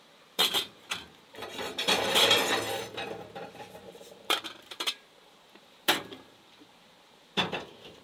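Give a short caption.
Cast-iron cauldron and firewood knocking against the iron top of a wood-burning stove: about seven sharp clanks.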